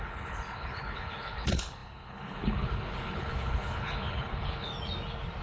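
A single shot from a Brocock Pathfinder PCP air rifle, a sharp short crack about one and a half seconds in, followed about a second later by a fainter dull thud. Faint birdsong in the background.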